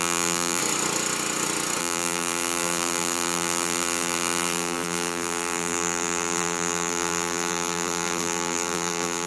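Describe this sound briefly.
Pull-started gas engine of a Craftsman pressure washer running steadily under load, with the hiss of the high-pressure water jet spraying.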